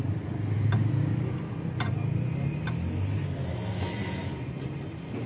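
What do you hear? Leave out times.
Irregular light metallic clicks from a long steel bar worked against the valve gear of an opened tractor diesel cylinder head, over a low steady drone.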